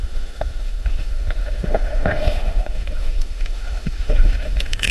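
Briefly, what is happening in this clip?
Sea water sloshing and lapping against a camera held at the surface, with a steady low rumble and a handful of irregular louder splashes and gurgles as the water washes over it.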